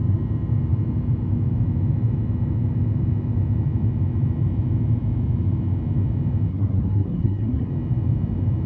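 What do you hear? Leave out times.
Steady low roar inside the cabin of a Boeing 737-800 climbing out just after takeoff: its CFM56 turbofan engines and the airflow, with a few faint whining tones above the roar.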